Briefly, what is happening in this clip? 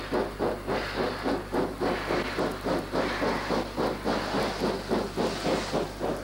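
South African Railways class 25NC 4-8-4 steam locomotive No. 3420 working hard with a train.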